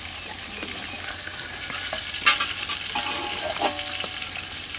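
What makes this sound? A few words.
frying fish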